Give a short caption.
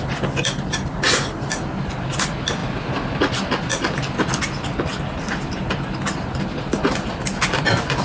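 Eating utensils clicking and clinking against bowls and plates during a meal: irregular, scattered light knocks, a few louder than the rest, over a faint steady low hum.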